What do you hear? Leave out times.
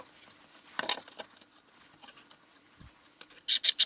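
Scattered light clicks, taps and rattles of thin plywood pieces and a steel rule being handled and set in place on a workbench.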